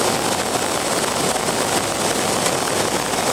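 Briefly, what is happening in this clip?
Steady noise inside the cabin of a BAe Avro RJ85 airliner descending on approach with its flaps extended: its four Honeywell LF507 turbofan engines and the rushing airflow, heard from a window seat beside the engines. The level holds even throughout.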